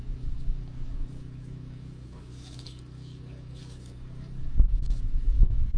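African spurred (sulcata) tortoise biting into and chewing a wedge of watermelon: a few short wet crunches of the juicy flesh, over a steady low hum. A loud low rumble sets in about four and a half seconds in and is the loudest sound near the end.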